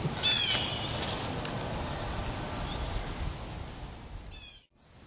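Open-air ambience with a faint steady rush of background noise, broken by a quick run of short, high bird chirps about half a second in and another near the end.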